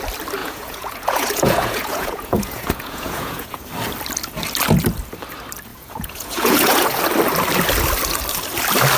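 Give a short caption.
Floating gill net being hauled up by hand along a small boat: irregular swishes and splashes of water, with a few sharp knocks.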